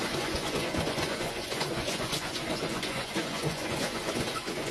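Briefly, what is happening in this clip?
Clothes being washed by hand in a concrete laundry sink: a soapy garment scrubbed with bar soap against the ridged washboard, with wet rubbing and slapping and splashing water.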